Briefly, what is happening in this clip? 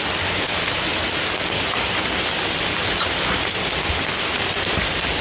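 Steady rain falling on an umbrella, with irregular sharp ticks of single drops.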